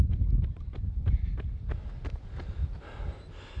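A runner's shoes striking an asphalt road at a quick, even stride, about three to four footfalls a second, under a steady low rumble of wind on the microphone.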